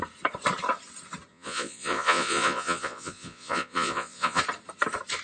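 Disposable aluminium foil baking pan crinkling and flexing as a paper towel wipes oil over its bottom and sides, with irregular crackles and scrapes.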